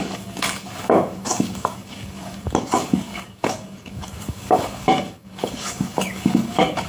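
Hands kneading and knocking back risen dough in a stainless steel bowl: irregular slaps and knocks of dough and hand against the metal bowl, about one a second, pressing the air out of the doubled dough.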